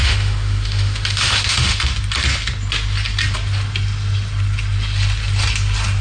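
Large kitchen knife slicing through the crisp, crunchy skin of deep-fried pork belly (lechon kawali) on a wooden board: a fast, irregular run of sharp crackling crunches, over a steady low hum.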